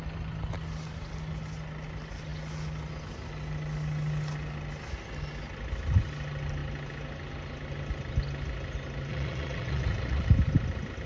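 An engine idling with a steady low hum that shifts slightly lower near the end, with a few brief low thumps.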